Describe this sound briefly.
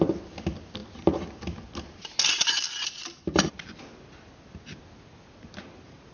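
Clatter and knocks of metal bar clamps being handled and tightened on a wooden glue-up.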